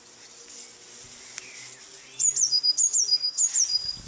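A small songbird singing: after about two seconds, a quick run of about five high notes, each sliding down in pitch, over a faint steady low hum.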